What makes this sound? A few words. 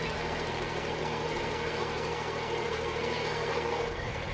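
tractor engine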